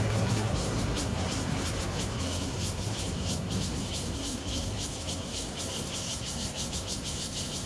Jianxing Rd., Jhiben - Cicadas sound
Cicadas sound, Traffic Sound, Very hot weather
Zoom H2n MS + XY